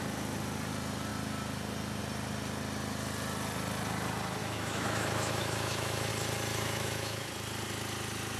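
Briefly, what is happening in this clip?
Steady low hum of an idling vehicle engine with outdoor road ambience.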